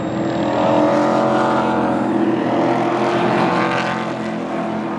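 Race trucks' engines running hard at full throttle as a pack of trucks passes close by. The sound swells about a second in, holds for a few seconds, then fades near the end.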